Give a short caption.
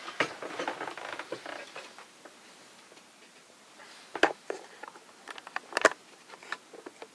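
Hands feeling over a small sculpture.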